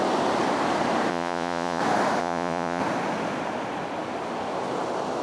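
Small ocean waves breaking and washing up a sandy beach: a continuous rushing surf that eases a little near the end.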